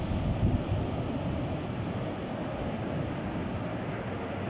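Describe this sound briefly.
Surf breaking and washing up a sandy beach, a steady rushing wash.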